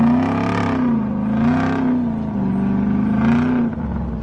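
A six-wheeled 6x6 pickup truck's engine revving up and falling back, its pitch rising and dropping about three times.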